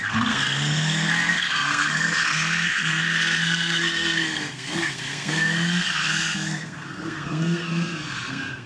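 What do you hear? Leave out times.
A Lada saloon's engine revving hard and dropping back again and again as it is driven through tight slalom turns, with its tyres squealing through the bends.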